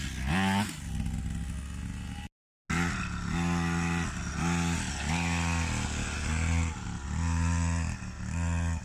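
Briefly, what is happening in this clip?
Chinese minicross mini dirt bike's small two-stroke engine revving hard in repeated short bursts while its rear wheel spins in loose dirt, now running strongly after a repair for hard starting and stalling.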